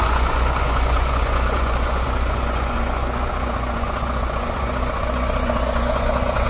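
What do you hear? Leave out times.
MAN TGM 18.340 truck's six-cylinder diesel idling steadily, with a low, even hum.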